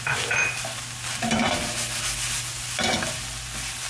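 Wooden spoon stirring ground beef in a hot frying pan, the meat sizzling steadily, with three louder scrapes of the spoon through the mince about half a second, a second and a half and three seconds in.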